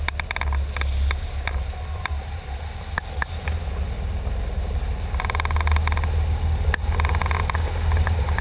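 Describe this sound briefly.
Wind rushing over the microphone of a camera mounted on a hang glider in flight, a loud steady low rumble.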